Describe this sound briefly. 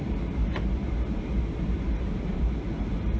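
Steady low rumble inside the cabin of a Boeing 737-700 taxiing after landing, its CFM56 engines at idle.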